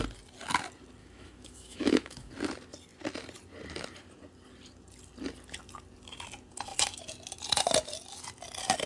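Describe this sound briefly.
Close-miked crunching bites and chews of refrozen carbonated ice, crisp and crackly. A few single bites come first.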